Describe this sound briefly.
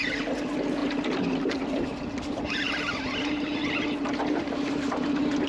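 Small outboard motor on an aluminium fishing boat running steadily, a constant low hum, with wind and choppy lake water around the hull.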